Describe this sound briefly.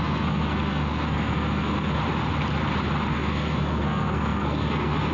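Steady drone of a motor running at constant speed: a low hum under an even hiss.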